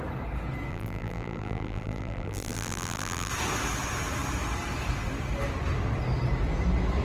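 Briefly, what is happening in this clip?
New York City Subway train.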